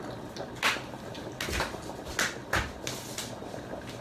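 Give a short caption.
Fingers snapping: a string of sharp, irregularly spaced snaps.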